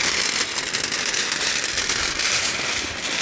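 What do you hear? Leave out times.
Plastic stretch film being handled or pulled off its roll.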